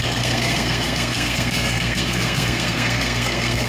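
Plarail Streamlined Thomas toy train's small battery motor running steadily as it drives along plastic track, a low even hum.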